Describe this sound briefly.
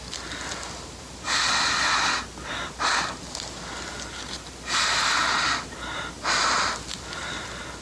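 Short puffs of breath blown through a plastic straw onto wet acrylic paint, about eight blows with pauses between, spreading the paint outward across a tile coaster in the straw-blowing fluid-art technique.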